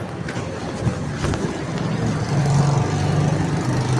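Steady low rumble of a running motor vehicle, with noise spread across the range and a couple of faint clicks.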